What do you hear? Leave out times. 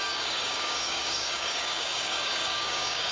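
Handheld power saw cutting through wooden wall sheathing, its motor whine wavering in pitch under load.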